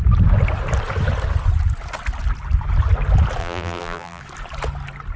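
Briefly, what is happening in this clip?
Stand-up paddleboard paddle strokes through calm water.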